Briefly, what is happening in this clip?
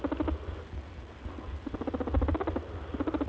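Rabbit vocalizations in two parts. First come three bouts of low pitched calls over a steady low rumble.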